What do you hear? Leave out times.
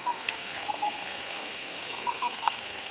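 Outdoor insect chorus: one steady high-pitched drone.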